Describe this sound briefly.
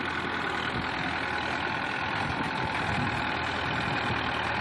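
Farm tractor's diesel engine running steadily under load as its front loader pushes soil.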